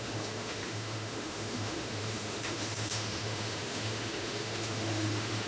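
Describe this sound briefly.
Potato masala dough rounds sizzling in hot oil in a shallow non-stick frying pan, a steady bubbling hiss as more pieces are added, over a low steady hum.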